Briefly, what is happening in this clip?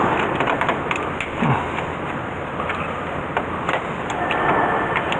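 Scattered sharp clicks and light knocks of hand work on parts and wiring in an electrical control panel, where a stuck magnetic contactor is being removed.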